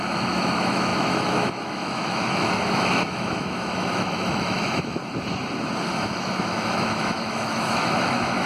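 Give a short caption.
Cummins diesel carrier engine of a Grove TMS-750B hydraulic truck crane running to power the hydraulics while the boom is lowered and raised.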